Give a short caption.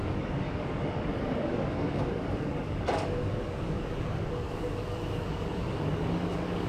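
Metro Trains X'trapolis electric train arriving at the platform.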